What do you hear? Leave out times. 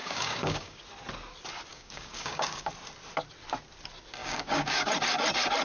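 Folding pruning saw cutting through a dead branch in two bouts of quick back-and-forth strokes.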